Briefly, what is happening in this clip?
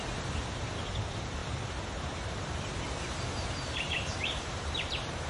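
Wind rustling through leaves in a steady rush, with small birds chirping now and then.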